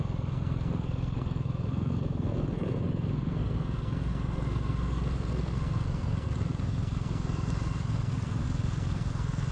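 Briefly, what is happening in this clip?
Small motorcycle engine running steadily at road speed, heard from the rider's seat together with road noise.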